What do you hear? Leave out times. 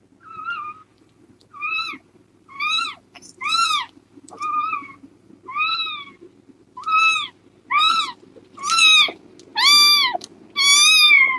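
A kitten mewing over and over.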